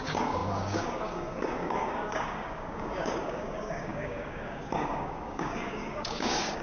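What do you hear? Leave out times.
A tennis ball struck by rackets and bouncing on an indoor court during a rally.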